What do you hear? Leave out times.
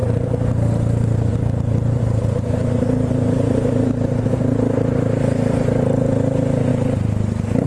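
Motorcycle engine running at low speed in slow traffic, its note steady apart from a few changes in pitch as the throttle opens and closes.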